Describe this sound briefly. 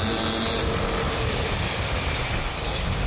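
Small 50cc two-stroke mini dirt bike engine buzzing as it is ridden along.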